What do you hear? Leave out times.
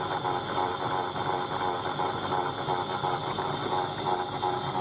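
Chad Valley Auto 2 toy washing machine on its spin cycle: its small motor and plastic gears whirring steadily with a fast, fine rattle.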